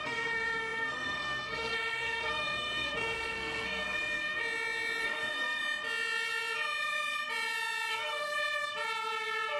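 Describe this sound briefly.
Two-tone horns (Martinshorn) of German fire engines on an emergency run. Several horns sound at once, each switching back and forth between its two pitches, out of step with each other.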